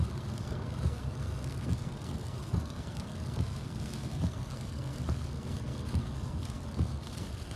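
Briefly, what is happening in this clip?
A car driving on a wet highway, heard from inside the cabin: a steady low road and tyre rumble, with rain on the car sounding as an even hiss and frequent short taps.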